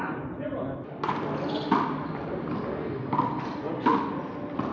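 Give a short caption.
A frontón ball striking the front wall and floor of the court in a rally: a string of sharp knocks at uneven spacing, with people talking in the background.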